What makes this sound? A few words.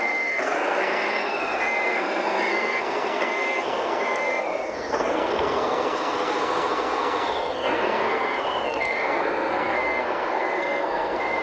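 RC truck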